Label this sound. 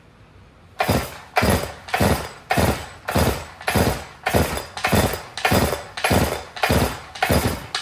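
chainsaw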